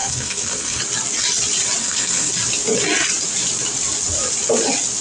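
Shredded chicken frying in a little oil in a pan, a steady sizzling hiss while it is stirred.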